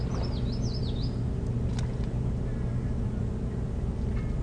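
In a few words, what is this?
songbird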